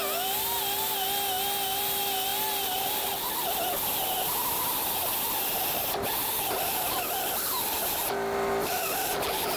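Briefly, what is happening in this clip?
Die grinder with a small sanding disc running continuously against a cast-iron bench vise, grinding down casting lines.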